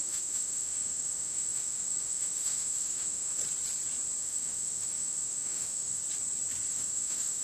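Insect chorus of evening crickets: one steady, unbroken high-pitched trill, with a few faint scattered ticks.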